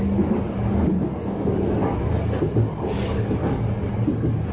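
Tokyo Metro 03 series electric commuter train heard from inside the car while running: steady wheel-on-rail rumble with a low hum from the running gear, and a short hiss about three seconds in.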